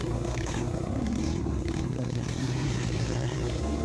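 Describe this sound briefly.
ATV engines running under load on a trail ride, revving up and down so the pitch rises and falls.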